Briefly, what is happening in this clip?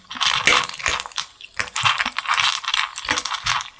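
Two kittens chewing dry kibble: loud, crisp crunching and clicking that comes in bouts with short pauses between.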